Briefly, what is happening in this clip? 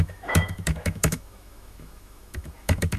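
Typing on a computer keyboard: bursts of quick keystrokes as a line of text is typed.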